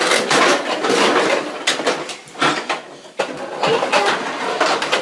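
Plastic toy vehicles being handled and knocked on a wooden floor: a few irregular clacks and knocks, with a small child's brief, soft vocal sounds in between.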